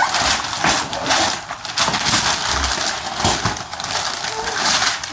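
Wrapping paper being torn and crinkled as a present is unwrapped, in short irregular rips and rustles.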